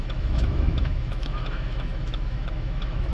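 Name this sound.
hazard flasher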